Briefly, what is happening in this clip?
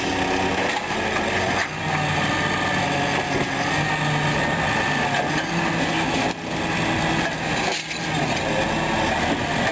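Peterbilt 320 garbage truck with a Heil Formula 7000 automated side loader: its diesel engine runs steadily, its pitch rising and falling as the hydraulic grabber arm lifts, empties and sets down a trash cart, with an occasional knock.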